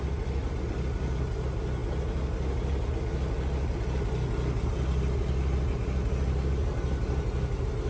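Willys M38 Jeep's Go-Devil four-cylinder flathead engine idling steadily with an even low rumble.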